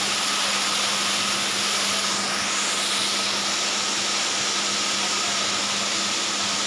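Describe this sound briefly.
Fire sprinkler system spraying water over a transformer.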